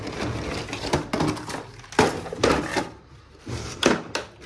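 A tool kit being handled: tools clatter in a few sharp knocks and clicks, with rustling handling noise between and a short lull in the middle.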